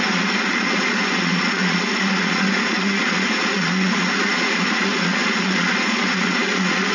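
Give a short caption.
Kogan stand mixer running at a steady speed, its motor giving a constant hum with a high whine over it, as it beats butter and sugar in its stainless steel bowl.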